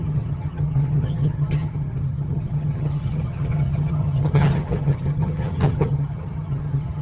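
Cable car cabin travelling along its cable with a steady low rumble. A quick run of clunks and rattles comes about four and a half seconds in as the cabin passes over a support tower's pulley wheels.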